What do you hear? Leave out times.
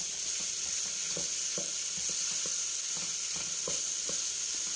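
Pork ribs and sliced onions sizzling in hot oil in a wok, with a wooden spatula scraping and knocking against the pan as they are stirred.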